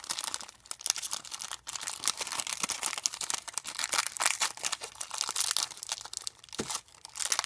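Thin clear plastic wrap being torn and peeled off a new puzzle cube, crinkling and crackling irregularly throughout.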